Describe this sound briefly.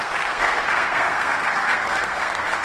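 Audience applause, many people clapping.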